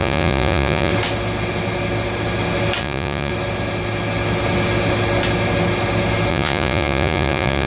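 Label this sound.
hand tool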